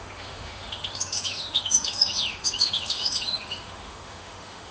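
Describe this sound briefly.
European goldfinch singing.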